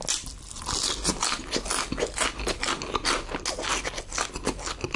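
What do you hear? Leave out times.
Close-miked eating of crispy fried chicken: the batter crunching and crackling with each bite, and chewing going on without a break.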